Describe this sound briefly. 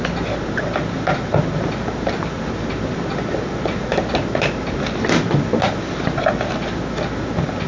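Screwdriver backing machine screws out of the plastic case of a Hickok LX303 multimeter: scattered small clicks and ticks.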